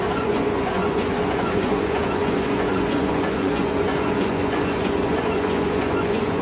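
Small round baler's forced-feed pickup and steel bale-chamber rollers running, a loud steady mechanical drone with a constant hum and a fine rattle of tines and chains.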